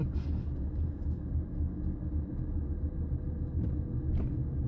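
A car driving slowly, heard from inside the cabin: a steady low rumble of engine and road.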